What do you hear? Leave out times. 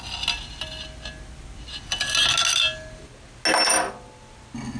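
Metal clinks, knocks and scrapes of a steel chisel shifting about on a cast-iron machine table.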